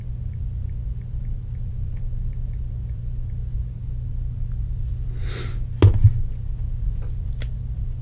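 Steady low hum with faint, evenly spaced ticking. About six seconds in, a short rustle is followed by a sharp double knock on the tabletop, then a couple of light clicks, as cards are handled on the table.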